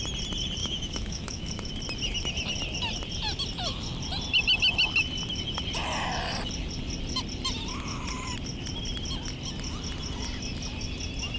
United States Minor Outlying Islands - Midway Atoll soundscape ...
Midway Atoll soundscape ... Sand Island ... bird calls ... laysan albatross ... bonin petrels ... white terns ... distant black-footed albatross ... black noddy ... and a cricket ... open lavaliers on mini tripod ... background noise and some windblast ... not quite light as petrels still leaving ...